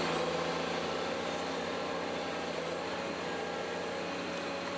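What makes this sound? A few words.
harvester engine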